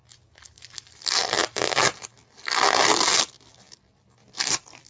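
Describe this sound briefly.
Plastic wrapper of a U by Kotex CleanWear Regular sanitary pad being pulled open in several tearing rips.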